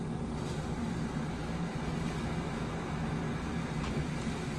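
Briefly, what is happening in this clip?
Steady low hum under an even hiss of background room noise.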